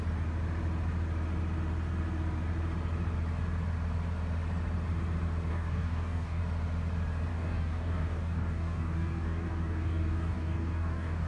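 Tractor engine running at a steady speed with a constant low hum, heard from inside the cab.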